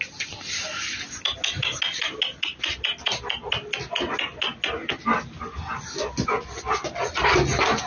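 A dog panting hard and fast, about five sharp breaths a second for a few seconds. A rougher, noisier stretch follows near the end.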